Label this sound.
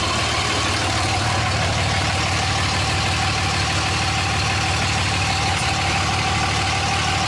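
diesel engine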